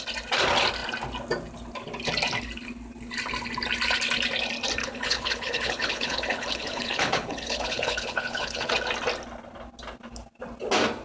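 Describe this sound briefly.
Wire whisk beating a thick cream sauce in a saucepan: wet sloshing with rapid clicks of the wires against the pot.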